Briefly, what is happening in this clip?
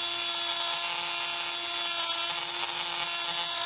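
Dremel rotary tool running at a turned-down speed with a steady whine, its grinding bit cutting into the aluminium rifle chassis.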